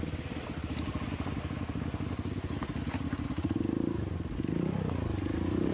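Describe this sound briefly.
Honda CRF150L dirt bike's single-cylinder four-stroke engine running at low speed over a rough trail, its revs rising and falling again and again as the throttle is worked.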